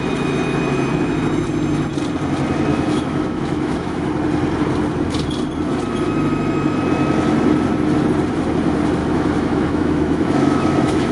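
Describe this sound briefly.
London bus engine and drivetrain heard from inside the passenger saloon, running continuously. Its note rises and falls several times as the bus accelerates and slows in traffic, over steady road noise, with occasional clicks and rattles from the cabin fittings.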